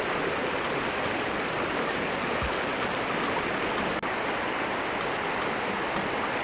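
River water rushing over boulders and spilling over a small weir: a steady, even rush.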